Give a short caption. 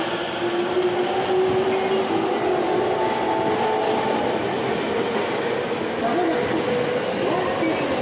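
Electric commuter train accelerating out of a station, its traction motors giving a whine that rises in pitch as it gathers speed, over steady wheel-on-rail running noise.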